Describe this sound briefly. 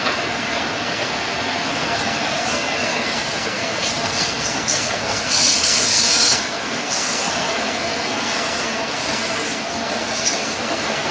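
Freight train cars rolling past: a continuous rumble and rattle of steel wheels on rail, with brief high wheel squeals several times.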